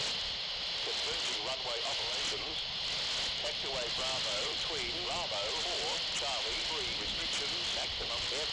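Brisbane ATIS (automatic terminal information service) broadcast on 125.5 MHz coming from a handheld scanner's small speaker: a voice reading the airport information, indistinct under steady radio hiss.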